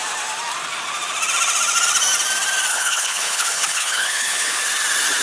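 Electric radio-controlled scale off-road trucks driving, their motors and gearboxes whining, the pitch wavering and rising with the throttle about one and a half seconds in and again near four seconds.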